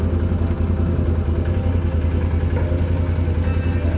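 Can-Am ATV engine idling steadily, a low even rumble with no change in revs.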